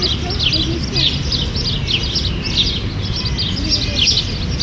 Ogród Saski, Warszawa, Polska - A glade in the Saxon Garden
A quiet afternoon in the Saxon Garden in Warsaw - chirping sparrows in the bushes nearby - people lying on the grass - distant cars and trams -
Recording made with Zoom H3-VR, converted to binaural sound
województwo mazowieckie, Polska, 11 May 2022, ~17:00